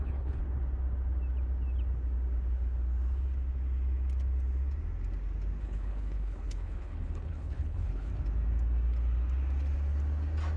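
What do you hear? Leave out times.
Volvo 940 Turbo's turbocharged four-cylinder engine and road noise heard from inside the cabin while driving.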